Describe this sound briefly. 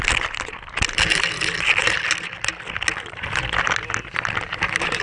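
Water sloshing around a GoPro's waterproof housing at the sea surface, with many irregular sharp clicks and knocks over a rough hiss.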